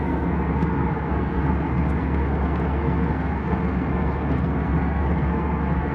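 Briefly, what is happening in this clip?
Jet airliner cabin noise at cruise altitude: a steady, deep rumble of the turbofan engines and the air outside, unchanging throughout, with a few faint steady hums above it.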